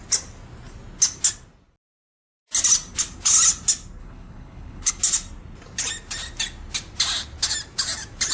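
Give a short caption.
European hamster squeaking: a run of short, high-pitched squeaks and chirps, often several in quick succession.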